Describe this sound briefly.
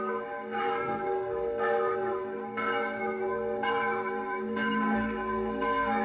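Church bells ringing a full peal from the tower: a steady, unbroken run of strokes, with the bells' tones overlapping and humming on between strikes.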